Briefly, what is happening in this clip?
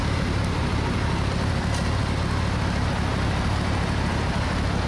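Honda CBR1100XX Super Blackbird's inline-four engine idling steadily.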